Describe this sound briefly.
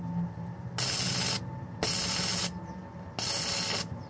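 Electric arc welding in short, intermittent bursts, the arc crackling and hissing each time it is struck and broken.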